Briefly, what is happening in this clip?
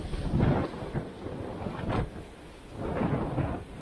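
Strong gusty wind buffeting the camera microphone, with rumbling gusts that swell and ease several times over heavy surf breaking on the rocks below.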